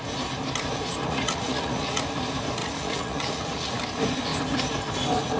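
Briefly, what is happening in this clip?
Concrete pipe spinning machine running: the steel pipe mould turns steadily on its drive rollers with a constant mechanical hum. Scattered clicks and scrapes come through as concrete is shovelled into the open end of the mould.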